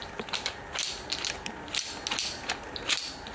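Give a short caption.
Ventilator hanger arm being turned on its mounting base, giving a run of sharp, irregular clicks, some in quick clusters.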